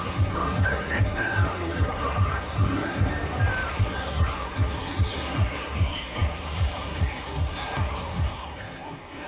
West Bay, Dorset, UK - end of walk to West Bay
end of 'soundwalk' with binaurals from end of West Bay path, amusement hall at caravan park, water-gate into harbour from the bridge.
United Kingdom, European Union, 18 July 2013